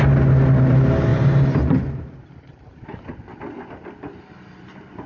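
KATO tracked excavator's diesel engine running loud and steady under load, heard from inside the cab, with a knock near the end of it. About two seconds in, it drops away to a faint engine hum heard from a distance.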